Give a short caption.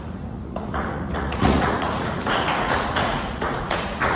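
Table tennis rally.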